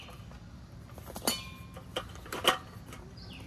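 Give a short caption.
A folding roll-up camp table being taken down and packed.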